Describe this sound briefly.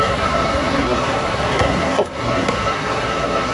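Steady machinery hum and whir of running boiler-room equipment, with a few sharp metal clicks as a screwdriver tightens the mounting screws of a replacement boiler inducer fan motor.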